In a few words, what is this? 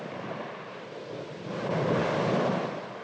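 waves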